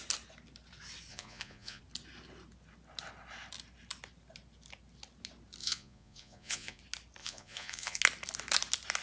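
A foil Pokémon Shining Fates booster pack wrapper being torn open by hand. It gives small crinkles and tearing crackles, sparse and faint at first, then denser and louder from about seven and a half seconds in.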